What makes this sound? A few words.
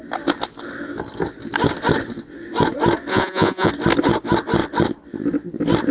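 clicks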